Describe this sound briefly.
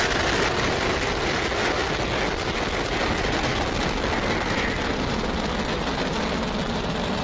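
Falcon 9 first stage's nine Merlin engines firing at liftoff: a loud, crackling rush of rocket exhaust noise that gradually fades and loses its hiss as the rocket climbs away.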